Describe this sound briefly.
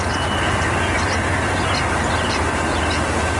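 VIA Rail passenger train pulling away.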